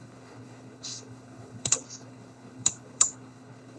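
A few faint computer mouse clicks, about two seconds in and twice close together near the end, over near silence.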